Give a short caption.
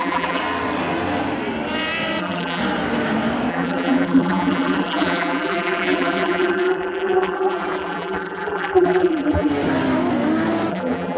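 A pack of compact speedcars racing on a dirt oval, several engines running hard at once, their pitch rising and falling as the cars rev up along the straights and ease off into the turns.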